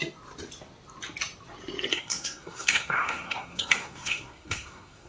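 Eating sounds at a table: a string of short clicks and scrapes of spoons on plates and steel bowls, with chewing.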